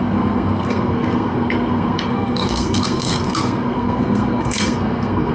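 Crab leg shells cracking and snapping as they are pulled apart by hand: scattered sharp cracks, a cluster of them in the middle and a louder single crack near the end, over a steady low room hum.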